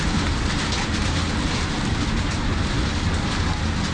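Heavy rain hitting the windscreen of a Vande Bharat train's cab, over the steady rush of the train running at speed.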